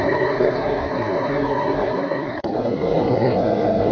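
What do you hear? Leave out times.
Waterfall roar: a steady rush of water pouring over rock in a mountain stream.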